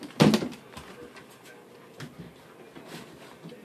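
A man's short, loud vocal noise about half a second in, then a quiet room with a few faint clicks.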